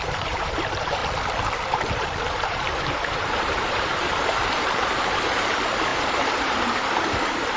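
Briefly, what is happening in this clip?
Steady rush of flowing, splashing water, like a spillover or fountain pouring into a pool.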